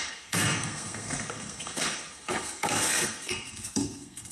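Several short, sharp knocks and clicks, about five of them and irregularly spaced, the loudest about half a second in: tools and metal parts being handled during work on a car's drum brake.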